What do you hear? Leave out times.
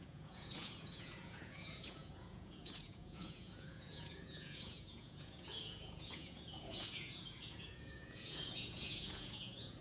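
Female white-eye (pleci) calling noisily and without pause: short, high, falling notes in quick clusters of two or three, repeated over and over.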